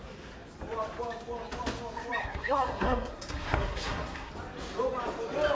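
Several voices shouting over one another, with several sharp thuds of kicks and punches landing, the strongest about three and four seconds in.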